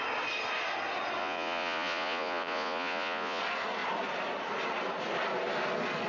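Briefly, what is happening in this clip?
Avro Vulcan bomber's four Rolls-Royce Bristol Olympus jet engines at display power as it banks low past: a loud, steady rushing jet noise.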